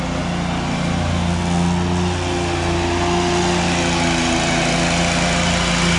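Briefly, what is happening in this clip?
Stand-on zero-turn lawn mower engine running steadily at mowing speed, a constant hum with small rises and falls as the machine moves.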